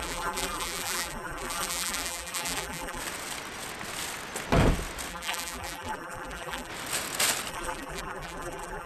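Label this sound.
door and ladder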